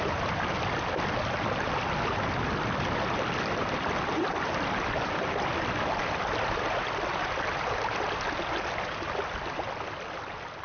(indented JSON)
{
  "title": "Taitung City, Taiwan - Streams",
  "date": "2014-09-04 15:53:00",
  "description": "Streams close to the beach, The sound of water\nZoom H2n MS + XY",
  "latitude": "22.71",
  "longitude": "121.10",
  "altitude": "5",
  "timezone": "Asia/Taipei"
}